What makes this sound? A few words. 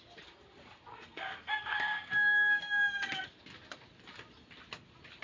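rooster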